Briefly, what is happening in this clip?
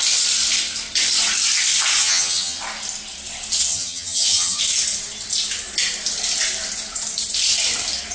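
Water rushing out of an open galvanised-iron pipe stub in a bathroom wall, its tap removed, and splashing onto the tiled floor; the rush rises and falls from moment to moment. The pipe is being flushed after an acid clean, with loosened rust coming out and the flow restored.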